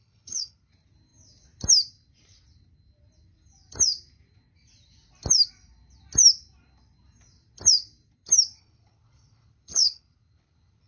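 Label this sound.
white-eye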